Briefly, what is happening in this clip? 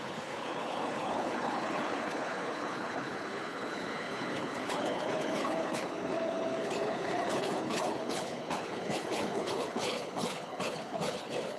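Milan trams running on street track, their steel wheels squealing and clicking in a rapid run over rail joints and switches.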